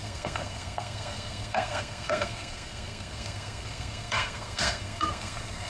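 Wooden slotted spatula scraping beef off a wooden plate into a wok and stirring it in, with several sharp scrapes and knocks, the loudest two pairs about two seconds in and near the end. Underneath, the tomato gravy sizzles steadily in the pan.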